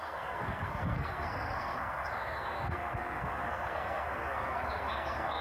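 Steady hiss of road traffic passing on a nearby ring road, with small birds chirping over it and a few short low thumps.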